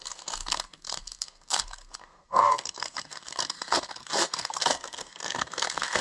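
Foil wrapper of a Metal Universe hockey card pack being torn open and crinkled in the hands, with a stretch of crackling that is loudest about two seconds in.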